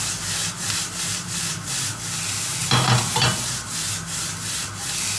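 Hokkien noodles in sweet soy sauce sizzling in a hot frying pan as they are stir-fried with a wooden spatula: a steady sizzle with quick, even stirring strokes, and two louder scrapes of the spatula against the pan about three seconds in.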